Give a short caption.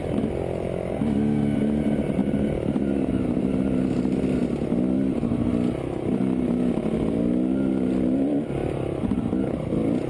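Dirt bike engine heard from on board the bike, revving up and dropping back over and over as the throttle is opened and closed and gears are changed while riding.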